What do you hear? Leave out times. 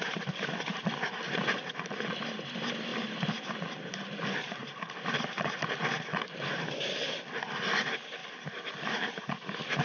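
Skis scraping over snow through a run of turns, with scattered sharp clicks and knocks.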